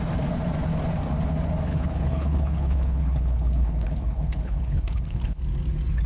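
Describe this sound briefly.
Chevrolet 383 stroker V8 with shorty headers running at road speed, heard from inside the cabin of a 1931 Ford Model A coupe street rod.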